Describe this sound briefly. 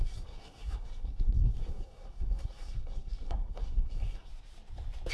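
Cloth rag rubbing and wiping dirt off the bare metal and plastic of a car's front end, in repeated low, scrubbing strokes with scattered light clicks.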